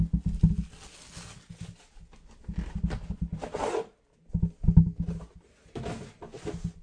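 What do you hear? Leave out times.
Hands handling an aluminium card briefcase on a tabletop: irregular knocks, thumps and rubbing.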